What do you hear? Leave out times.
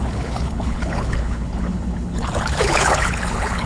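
Underwater ambience.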